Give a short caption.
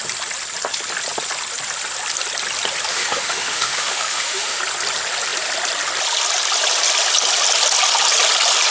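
Stream water running over rocks in a steady rush.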